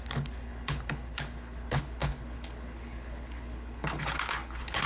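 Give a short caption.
Computer keyboard typing: irregular keystroke clicks.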